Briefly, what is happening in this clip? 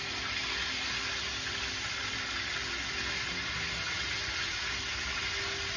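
Chicken frying in a cast iron skillet of hot grease.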